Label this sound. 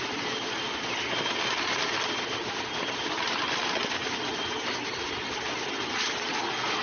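outdoor ambience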